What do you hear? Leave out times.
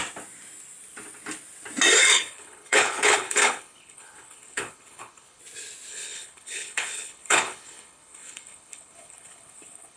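Stainless-steel pots and cups knocking and clanking against each other and the stovetop, in several separate bursts.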